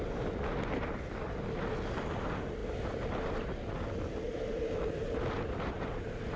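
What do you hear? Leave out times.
Steady wind noise buffeting the microphone of a camera on a moving bicycle, with a low road rumble underneath.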